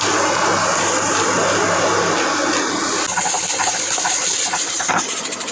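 Chopped onions and capsicum frying in oil in a pan: a steady sizzle that turns brighter and hissier about halfway, with one light knock of a utensil near the end.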